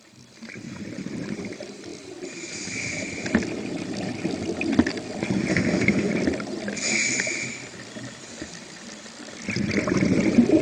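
Watery bubbling and gurgling noise fading in from silence, swelling and dipping, with a few sharp clicks and pops scattered through it; it eases off shortly before the end, then rises again.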